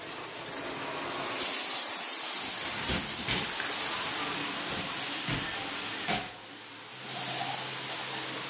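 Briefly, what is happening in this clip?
Steam shower cabin's body jets spraying water against the glass, a steady hiss.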